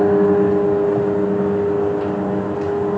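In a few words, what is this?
coals on pot lid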